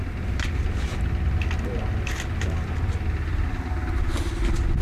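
Electric mosquito racket crackling several times with short sharp zaps over a steady low rumble. There is a single low thump near the end.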